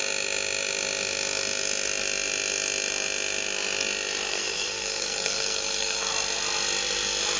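Steady electrical hum with several thin, high whining tones held over it, unchanging throughout.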